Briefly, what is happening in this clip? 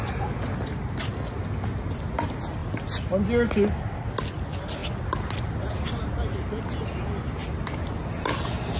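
Sharp pops of pickleball paddles striking the hard plastic ball, coming in irregular runs of a few hits with gaps between.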